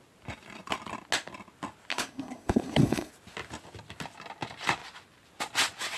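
Plastic DVD case and disc being handled and the case closed: an irregular run of clicks, taps and rustling, with the loudest click about three seconds in.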